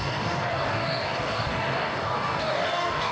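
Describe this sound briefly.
Basketball game play in a gym: a ball bouncing and shoes squeaking on the court, with short high squeaks coming and going over a steady din of voices.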